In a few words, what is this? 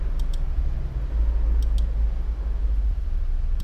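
mouse click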